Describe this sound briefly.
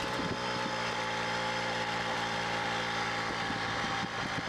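Stock 1978 JCPenney Pinto moped's small two-stroke engine running steadily under way, its pitch shifting slightly now and then, with frequent short knocks and rattles as the moped jolts over a rough trail.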